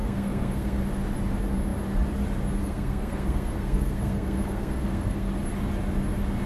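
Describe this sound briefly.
Twin Cummins marine diesel engines of a 50-foot motor yacht running steadily at high cruise, near 2,800 rpm, with wind and water rushing past the hull.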